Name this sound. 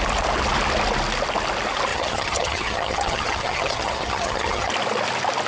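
stream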